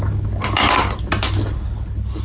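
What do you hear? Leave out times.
Close-up chewing of Indian sweets.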